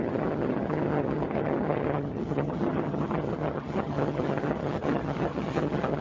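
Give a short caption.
Strong wind buffeting the microphone in a continuous low rush, over choppy water washing against the shore.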